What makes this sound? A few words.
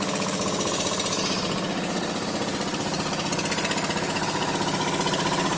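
boat engine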